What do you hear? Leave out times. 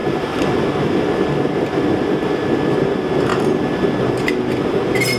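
Hand hammer striking a piece of flattened copper pipe on a steel anvil.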